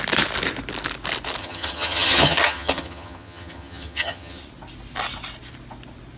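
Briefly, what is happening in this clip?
Clear plastic bags crinkling and rustling as packaged accessories are handled, with a few sharp clicks.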